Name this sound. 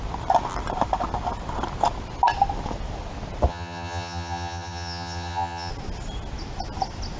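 camp stove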